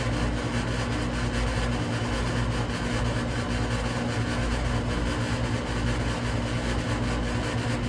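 A steady low mechanical hum, like a running motor, holding an even level throughout with no breaks.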